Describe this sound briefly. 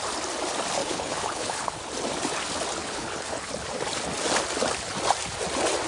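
Water rushing and splashing along the hull of a J/24 sailboat under way, with wind buffeting the microphone.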